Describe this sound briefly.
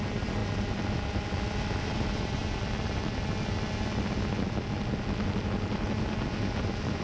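Multirotor drone's motors and propellers buzzing steadily at a constant pitch, heard close up through the drone's own onboard camera microphone.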